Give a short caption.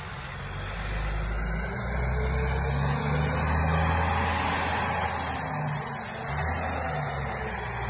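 Peterbilt 379 semi tractor's diesel engine pulling a lowboy trailer loaded with a bulldozer.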